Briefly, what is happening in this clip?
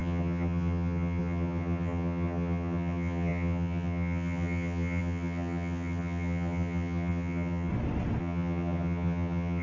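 Bus engine and tyre rumble heard from inside the moving bus.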